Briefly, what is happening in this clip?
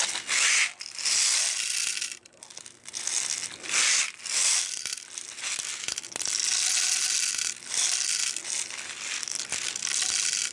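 Copper-coated steel BBs rattling as they pour into the loading port of a Daisy Red Ryder BB gun.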